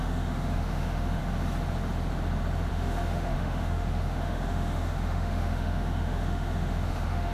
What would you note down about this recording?
Bangkok, Chao Phraya River, on a boat.